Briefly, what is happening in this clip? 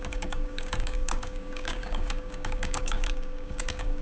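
Typing on a computer keyboard: a few single keystrokes.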